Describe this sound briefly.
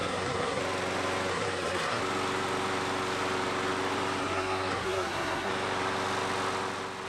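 Briggs & Stratton 550-series engine on a Murray push mower, running at a steady speed to warm the oil before it is extracted.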